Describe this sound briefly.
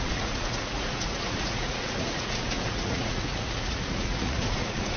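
Steady heavy rain with two low rolls of thunder.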